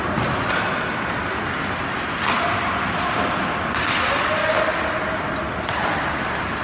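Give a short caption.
Ice hockey play in an indoor rink: a steady hiss of skates and rink noise, broken by a few sharp cracks of sticks and puck.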